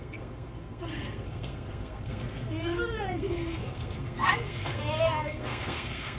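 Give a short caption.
Water splashing and sloshing in a small swimming pool as a child paddles with a foam pool noodle.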